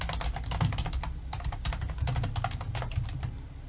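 Fast typing on a computer keyboard: a quick run of key clicks that thins out and stops about three and a half seconds in.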